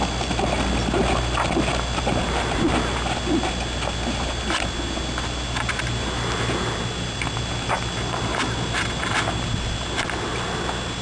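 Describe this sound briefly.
Hoofbeats of a ridden horse moving over a sand arena: soft, irregular thuds.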